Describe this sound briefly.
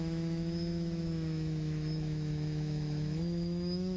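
Multirotor drone's electric motors and propellers humming steadily with a thin high whine above them, recorded on board. The pitch shifts with the throttle.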